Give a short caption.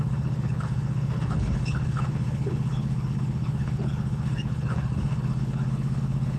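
Small engine of a tracked shed-moving machine running steadily under load.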